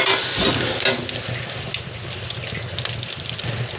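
A woodstove's door is handled with a loud knock and brief creak at the start and another knock about a second in. Then the wood fire in the open firebox crackles with small, sharp, scattered pops as a log and crumpled paper burn.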